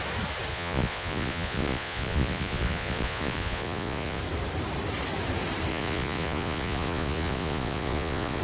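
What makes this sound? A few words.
waterfall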